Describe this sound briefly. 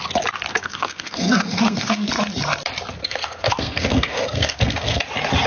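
Bully-breed dog chewing and crunching raw chicken with wet smacking and licking, the mouth clicking and crackling over and over.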